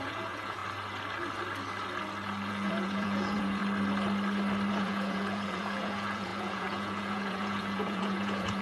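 Indesit front-loading washing machine on a boil wash: the drum motor starts turning the wet towels about two seconds in with a steady hum, over a constant low hum and water sloshing in the drum.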